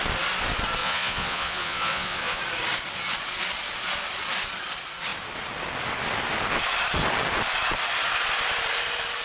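Welding arc hissing steadily with faint crackles while full-welding a stainless-steel sheet seam, then cutting off suddenly as the arc stops.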